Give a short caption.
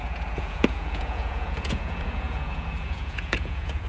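Steady low vehicle rumble underneath the handling of paper and plastic food packaging: scattered clicks and taps.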